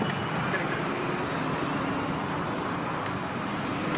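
Steady roadside traffic noise, with a few faint clicks.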